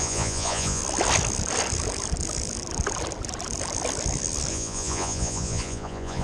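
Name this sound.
wind and water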